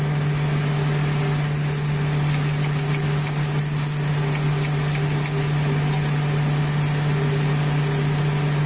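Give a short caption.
CNC bangle-cutting machine running with a steady motor hum while its spinning cutter cuts a notched pattern into a gold bangle.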